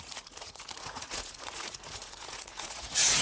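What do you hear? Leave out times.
Aluminium foil crinkling and crackling as it is handled and peeled away from a baked sponge cake.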